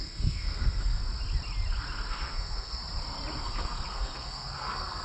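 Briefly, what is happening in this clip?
Rural field ambience: a steady high insect drone, with several bursts of rapid trilling.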